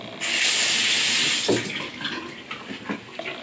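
Bathroom sink tap running for about a second and then shut off, followed by a few light clicks and knocks.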